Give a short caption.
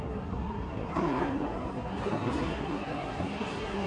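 Moskva-2020 (81-775/776/777) metro train arriving at the platform. The rumble of wheels on rail builds.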